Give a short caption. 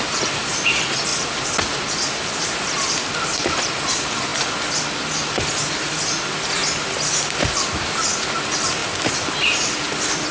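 A series of sharp knocks, like a tool striking.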